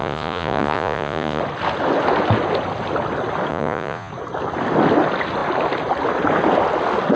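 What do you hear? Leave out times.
Small lake waves lapping and sloshing at a stony shore, a steady wash of water noise with a few louder swells, mixed with wind on the microphone.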